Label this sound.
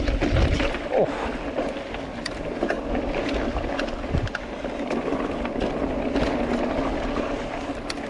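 engine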